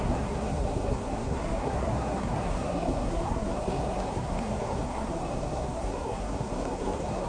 wind whistling through a small slit in a slightly bent balcony window. around 1:45 mark wind intensifies and it sounds as if an ensemble of harmonicas were playing in unison. (roland r-07)